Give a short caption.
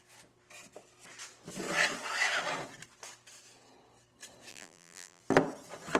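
Black plastic covers being handled and fitted onto a CNC router's gantry: scattered clicks and knocks with several longer rubbing scrapes of plastic against the frame, over a faint steady hum.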